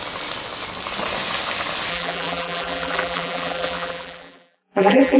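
Breadcrumb-coated chicken cutlet deep-frying in hot oil in a shallow pan: a steady sizzle with small crackles, fading out about four seconds in.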